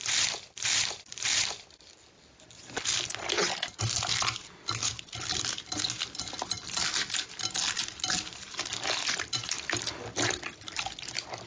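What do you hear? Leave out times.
Hands squeezing and poking thick slime in a glass bowl, with sharp wet pops and clicks as air pockets burst.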